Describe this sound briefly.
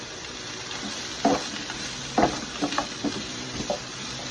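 Chicken and vegetables sizzling steadily in a nonstick frying pan while a wooden spatula stirs them, with several short scrapes and knocks of the spatula through the food.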